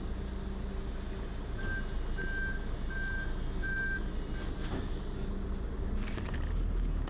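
Heuliez GX 327 city bus idling with a steady low engine hum. A row of five short high beeps sounds about one and a half seconds in, and clicks and a brief low swell come near the end.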